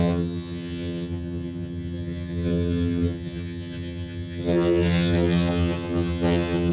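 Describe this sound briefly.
Husaberg dirt bike's single-cylinder engine revving hard and easing off again and again while riding through a river, with a steady wash of water noise under it.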